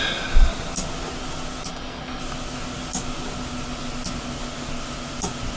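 Computer mouse clicking: about five single, sharp clicks spaced a second or so apart, over a faint steady hum.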